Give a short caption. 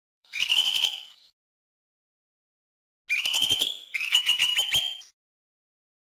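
Cucak hijau mini, a small green leafbird, singing in short, fast chattering phrases with silent gaps between them.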